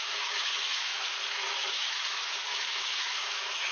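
Small portable concrete mixer running, its drum turning on its gear drive with a steady mechanical whir over a faint constant hum.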